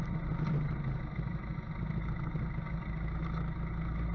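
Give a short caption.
Benelli TRK 502's parallel-twin engine running on the move, with heavy wind noise on the bike-mounted camera's microphone.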